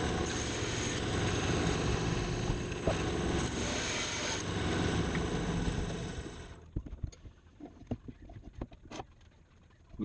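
Grizzly G0513 17-inch bandsaw cutting through a small mesquite log: a loud, steady sawing noise that dies away about six and a half seconds in. After it come scattered knocks and clatters of the wood being handled.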